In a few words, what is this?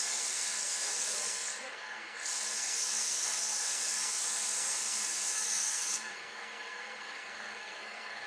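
air blow gun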